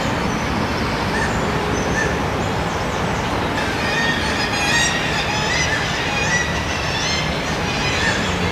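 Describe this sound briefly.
A colony of black-legged kittiwakes calling.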